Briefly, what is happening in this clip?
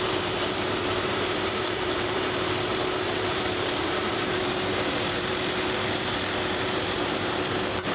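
Steady, even drone of heavy construction machinery running, with a constant mid-pitched hum over it.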